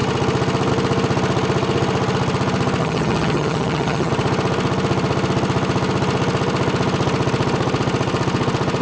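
Briggs & Stratton single-cylinder lawn mower engine idling steadily, just after starting.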